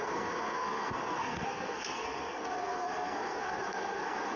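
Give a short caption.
Go-kart heard from on board.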